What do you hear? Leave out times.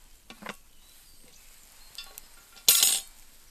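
A cast-iron Dutch oven and hot charcoal briquettes being handled over a campfire.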